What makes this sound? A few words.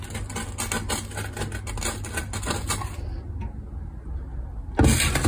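frying oil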